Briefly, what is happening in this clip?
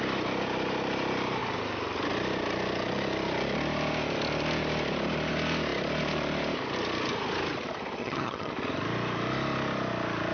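Honda CRF450L's single-cylinder four-stroke engine running under way on a dirt track, loud and close, its pitch rising and falling over and over as the rider works the throttle.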